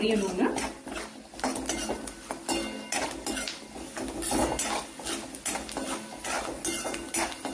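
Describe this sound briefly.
Steel spoon stirring peanuts and grated coconut frying in oil in a metal kadai: a continual run of scrapes and clinks of metal on the pan.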